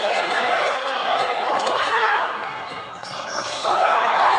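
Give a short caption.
A basketball game in play in a gymnasium: a ball dribbling and bouncing on the hardwood court, under a steady din of unintelligible voices echoing in the hall.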